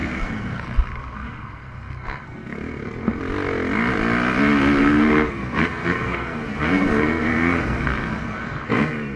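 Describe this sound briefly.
Motocross bike engine heard from on the bike, revving up in repeated surges and dropping off between them as the rider accelerates out of turns and backs off.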